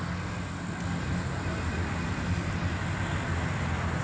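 Steady outdoor background noise: a low rumble with a hiss over it, no distinct events.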